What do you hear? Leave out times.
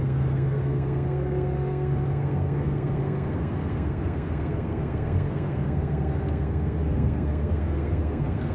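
Inside the passenger cabin of a 2012 New Flyer Xcelsior XN40 CNG bus with a Cummins Westport ISL G engine and Allison B400R automatic transmission, heard under way: the engine running steadily with a faint whine that slowly climbs, and the low engine note stepping in pitch a couple of times.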